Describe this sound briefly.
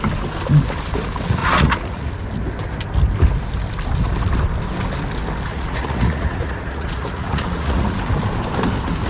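Wind on the microphone and water lapping as a cast net is hauled in hand over hand.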